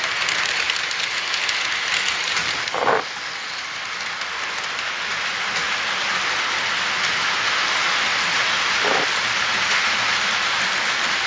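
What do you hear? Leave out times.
HO scale model freight cars rolling past on the track, their wheels giving a steady rolling rattle that swells and fades as the cars go by, with a couple of brief sharp squeaks.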